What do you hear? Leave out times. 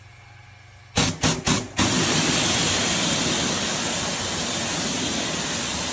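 Pressure washer spraying the underside of wooden deck boards: a loud, steady hiss of the water jet on the wood.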